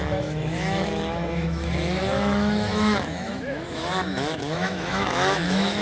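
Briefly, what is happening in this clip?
Engine of a giant-scale radio-controlled biplane in flight, its pitch repeatedly rising and falling with throttle changes and passes through manoeuvres.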